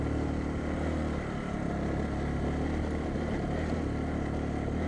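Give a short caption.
Bajaj Boxer BM 150's single-cylinder four-stroke engine running steadily under load as the motorcycle climbs a rocky dirt track.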